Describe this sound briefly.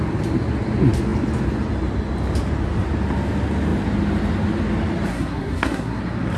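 A steady low engine rumble, with a few light clicks and knocks now and then.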